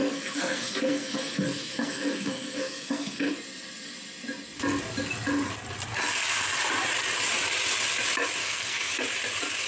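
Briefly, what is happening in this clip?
Chopped onions and vegetables frying in oil in an aluminium pressure cooker, sizzling while a metal spoon stirs and scrapes against the pan in short clicks.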